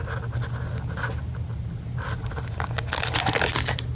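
Hands handling paper and plastic packaging: faint scratching at first, then a quick flurry of rustling and crinkling about three seconds in.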